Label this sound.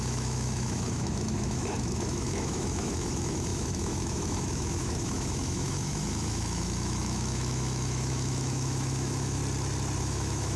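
aircraft engine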